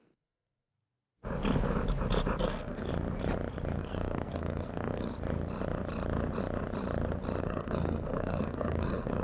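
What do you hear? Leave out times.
A kitten's single meow falling in pitch. After a short pause comes a stretch of uneven, close rumbling with scattered clicks, and after another short gap a cat's steady, rhythmic purr.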